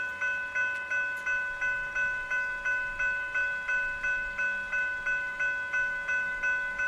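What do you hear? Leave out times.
Railway level-crossing bells, General Signals Type 3, ringing continuously with fast, evenly spaced strokes while the crossing's warning lights flash and the boom gates are lowered.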